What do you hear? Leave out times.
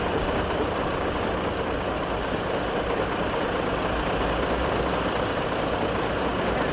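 Diesel engines of a small crawler bulldozer and a Hyundai dump truck running as the dozer tows the stuck truck.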